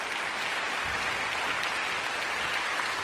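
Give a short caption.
Concert-hall audience applauding steadily.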